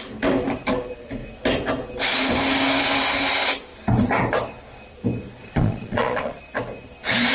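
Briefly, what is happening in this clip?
Electric drill-driver backing screws out of a wooden chair frame.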